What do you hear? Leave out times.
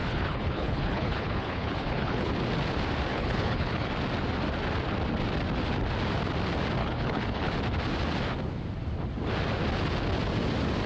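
Steady, loud wind rushing over the microphone while riding at speed, with no pitch or rhythm to it.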